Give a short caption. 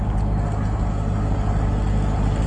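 A vehicle running, a steady low rumble that holds even throughout.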